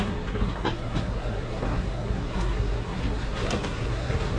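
Hard-shell suitcases being pulled from a train's luggage rack, giving a few sharp knocks and clatters in the first second or so, over the steady low rumble of the Eurostar train.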